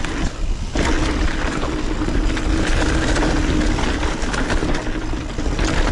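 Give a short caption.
2021 Santa Cruz 5010 mountain bike riding fast downhill over a chunky dirt and rock trail. Steady tyre noise mixes with rapid rattling clicks of chain and frame, and wind rumbles on the microphone.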